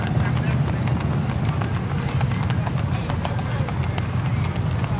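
Hooves of several Tennessee Walking Horses clip-clopping at a gait, irregular overlapping hoofbeats, over a steady low hum.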